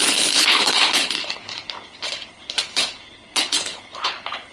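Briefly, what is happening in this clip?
Small coloured aquarium pebbles clattering as they are poured and handled.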